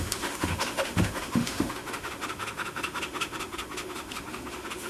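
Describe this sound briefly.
A young black Labrador retriever panting fast and steadily.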